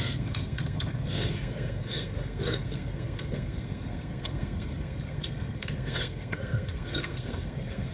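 Close-up chewing and lip-smacking as grilled fish is eaten by hand, a run of irregular wet smacks and crunchy clicks over a low steady hum.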